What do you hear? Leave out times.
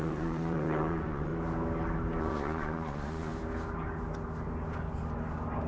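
Wind and road rumble of a bicycle ride.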